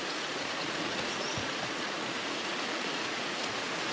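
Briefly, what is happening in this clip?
Steady rain falling on trees and ground: an even hiss with the odd louder drop tick.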